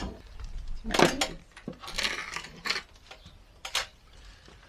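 Irregular scrapes, clinks and knocks of plastering work: a trowel scooping fresh render mortar from a plastic bucket, and someone stepping onto an aluminium ladder-and-plank work platform.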